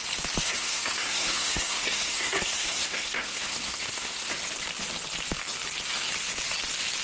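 Boiled potato pieces dropped into hot oil with cumin seeds and dried red chillies in a kadhai: a loud sizzle starts abruptly as they go in and holds steady, with scattered crackles.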